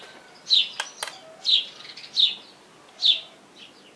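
A small bird chirping over and over: about six short high chirps, each falling slightly in pitch, roughly one every three-quarters of a second. A couple of sharp metal clicks come about a second in from hand work on the tractor engine's injectors.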